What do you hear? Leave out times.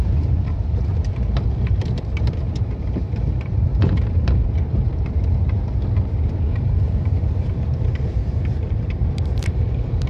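Steady low rumble of a car driving along a snow- and slush-covered road, heard from inside the cabin, with scattered light clicks and knocks.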